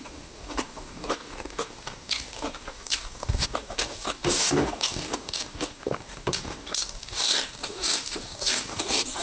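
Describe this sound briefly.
A person chewing kimchi and rice: wet crunching and biting with many small clicks, and a few louder bites along the way.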